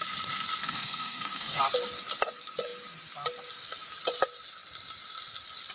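Garlic, onion and freshly added ginger sizzling as they fry in a metal pot over a wood fire. A metal spatula stirs them, knocking against the pot several times in the middle of the stretch, each knock ringing briefly.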